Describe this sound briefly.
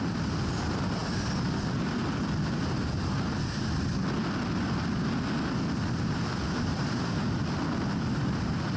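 Freefall wind rushing loud and steady over a skydiver's helmet-mounted camera microphone.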